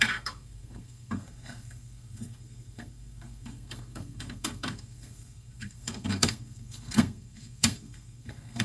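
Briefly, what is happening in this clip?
Scattered clicks, knocks and scrapes of a metal-cased power supply module being handled and pressed into place inside a steel rack-mount cabinet.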